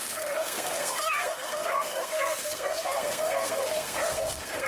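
A pack of beagles baying without a break as they run a rabbit's track, several voices overlapping.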